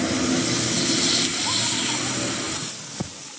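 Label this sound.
cutting torch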